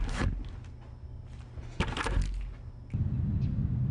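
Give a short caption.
A string of separate knocks, clacks and scrapes from clothes and small objects being handled, including items on a glass tabletop.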